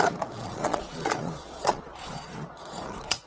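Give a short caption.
Two Beyblade Burst spinning tops whirring in a plastic stadium, with repeated sharp clacks as they strike each other.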